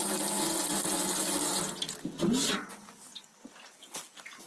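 Water from an outdoor tap running into a large metal basin, rushing steadily with a held tone. It is shut off about two seconds in. A brief short sound and a few faint clinks follow as the full basin is handled.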